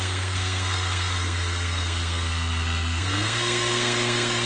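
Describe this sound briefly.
Onboard sound of an RC T-28 model plane's motor and propeller in flight, a steady drone with a rush of air over the camera.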